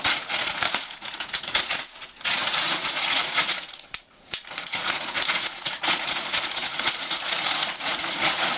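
A white plastic mailer package being torn open and handled, crinkling and rustling, with a short pause about halfway through.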